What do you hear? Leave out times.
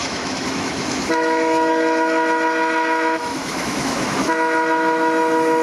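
ALCO diesel locomotive approaching and sounding its multi-tone air horn in five blasts.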